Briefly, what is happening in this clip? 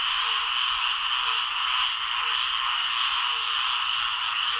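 Florida swamp frog chorus: a dense, steady chorus of many frogs calling at once.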